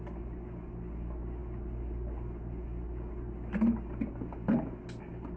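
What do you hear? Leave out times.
Steady low electrical hum of room background, with a few brief sounds from the eater at the table.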